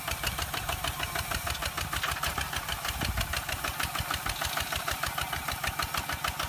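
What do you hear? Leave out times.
Kubota ZT 155 DI single-cylinder diesel engine on a walk-behind tractor running with an even, rapid beat under load as it pulls a disc plough through the soil.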